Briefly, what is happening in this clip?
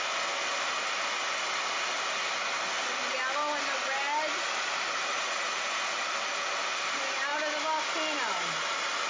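Handheld hair dryer running steadily, blowing close over paper: a constant rush of air with a steady whine in it. A voice comes through over it several times.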